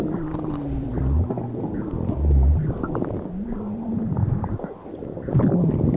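Stomach gurgling and rumbling from a pregnant belly, heard close up, with gliding pitched gurgles, low thuds and scattered faint clicks.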